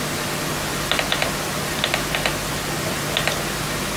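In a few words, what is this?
rotary knob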